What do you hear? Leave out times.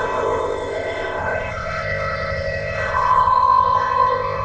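Several Stadler FLIRT train horns sounding long held notes together in chords.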